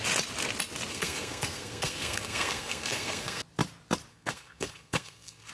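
A hand tool chopping into grass turf and soil: sharp, regular strikes about two or three a second. The strikes come in two runs, with a pause of about a second and a half after the middle.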